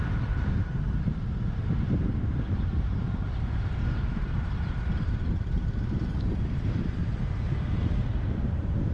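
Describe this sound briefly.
Steady low wind rumble on the microphone mixed with road vehicle noise.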